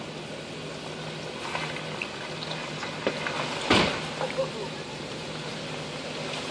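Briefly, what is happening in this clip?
Off-road Jeep grinding slowly over a rocky trail, heard from inside the cab as a steady engine and driveline rumble.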